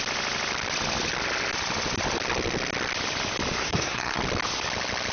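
Tap water running hard into a rice cooker's inner pot of glutinous rice in a stainless-steel sink: a loud, dense, crackling splash of water on rice and metal.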